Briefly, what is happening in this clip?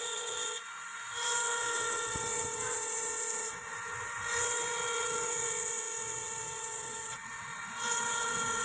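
Handheld electric mini grinder (rotary engraving tool) running at high speed with a steady whine as its carving bit cuts lettering into a board.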